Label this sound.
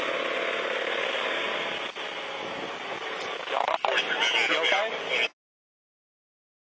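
police radio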